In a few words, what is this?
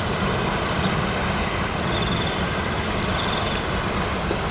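insects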